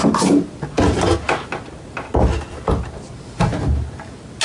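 Paper cups being moved and set down on a table covered in plastic sheeting, then a canvas painting laid on top of them: a series of light knocks and rustles, with two sharper knocks near the end.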